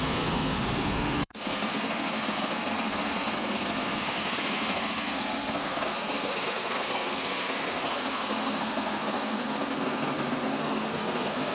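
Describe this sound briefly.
Steady factory machine noise with a low droning hum.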